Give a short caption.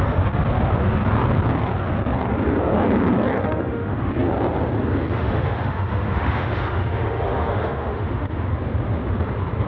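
Eurofighter Typhoon jet taking off, its twin engines at take-off power.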